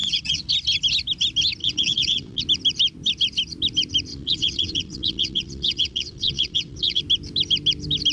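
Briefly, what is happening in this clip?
Kingfisher nestlings' begging calls.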